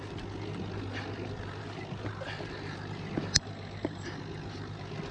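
A boat's engine running steadily with wind and sea noise, and a few sharp clicks and knocks, the loudest about three seconds in.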